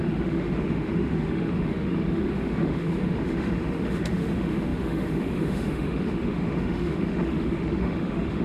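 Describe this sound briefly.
Steady low rumble of a jet airliner's engines heard inside the cabin while the plane taxis, with a few faint ticks.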